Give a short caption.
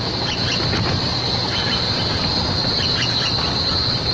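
Taiwan blue magpies giving short, harsh calls again and again, over a steady high, pulsing buzz.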